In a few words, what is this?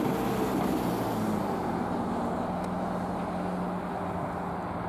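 car engine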